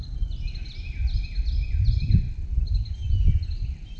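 Many songbirds chirping in short, repeated falling notes over a steady low rumble of wind on the microphone.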